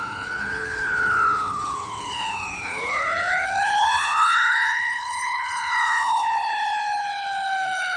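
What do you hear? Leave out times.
Fire truck sirens wailing.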